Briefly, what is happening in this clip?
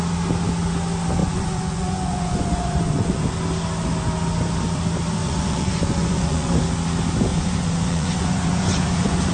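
Fire truck siren wailing.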